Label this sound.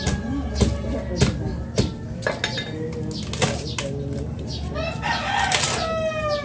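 rooster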